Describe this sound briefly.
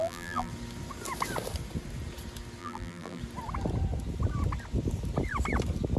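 Turkeys and other poultry giving short, scattered calls.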